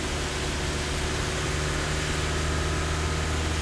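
Old Mk2 ambulance's engine running steadily while driving, heard from inside the cab, with a steady hiss of tyres on the wet road and rain.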